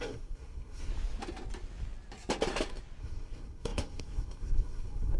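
Dry driftwood twigs being fed into a small folding stainless-steel wood-burning stove, giving several short sharp knocks and cracks against the metal, over a low rumble of wind on the microphone.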